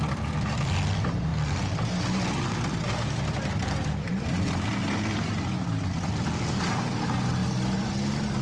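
Several compact demolition derby cars' engines running and revving at once, their pitches rising and falling over one another.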